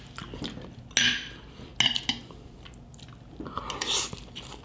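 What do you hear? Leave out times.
Close-up biting and chewing of crispy deep-fried pork (crispy pata and lechon kawali), with sharp crunches of the crackling skin at irregular intervals.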